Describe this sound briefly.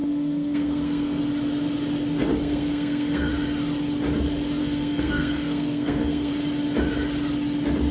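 Cylinder boring machine running with a steady motor hum.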